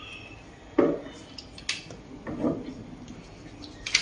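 Four short knocks and clinks of small hard objects being handled on a tabletop, roughly a second apart, the last the sharpest.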